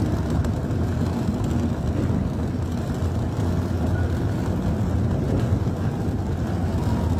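Steady, loud low rumble of heavy tunnelling machinery at a rock face being broken through, with no pauses or sudden impacts.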